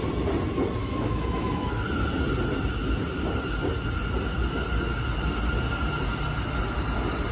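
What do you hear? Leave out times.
New York City Subway J train pulling into an underground station.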